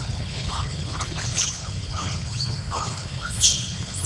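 Several short, high-pitched animal calls, each falling quickly in pitch, the loudest pair coming about three and a half seconds in, over a steady low rumble.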